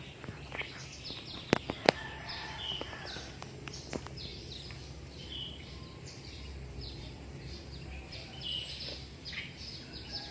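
Small birds chirping over and over, over a steady outdoor background hum, with two sharp clicks a little after one and a half seconds in.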